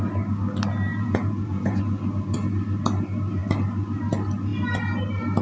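Facial comedone vacuum machine running with a steady low hum, while irregular light clicks come about twice a second.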